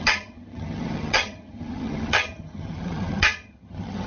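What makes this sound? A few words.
hammer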